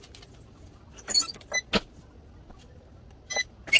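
Short metallic clicks and squeaks from a swing-arm heat press as its handle and arm are worked: a small cluster about one and a half seconds in, another click near two seconds, and two more near the end, the last the loudest.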